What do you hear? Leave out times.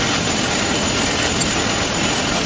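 Metal-cutting sawing machine running steadily as its blade cuts through a clamped steel tube under flowing coolant.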